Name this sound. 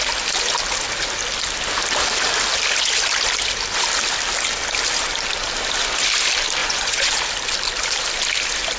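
running water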